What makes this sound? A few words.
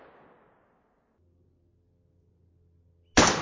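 rifle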